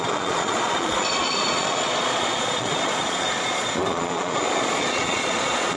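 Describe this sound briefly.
Steady factory machinery noise in a roll forming machine plant.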